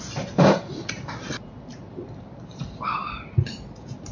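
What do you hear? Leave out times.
Noodles being slurped and chewed at a table, with forks clicking against plates.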